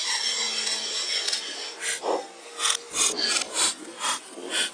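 Hand saw cutting a birch log: a steady rasp at first, then separate strokes about two a second from about two seconds in.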